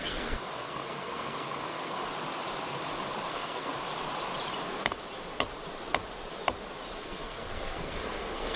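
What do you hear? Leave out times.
Steady rush of a shallow rocky stream with a high insect buzz. Scattered sharp knocks and taps cut through it, the first few as a wooden stake is pounded into the ground.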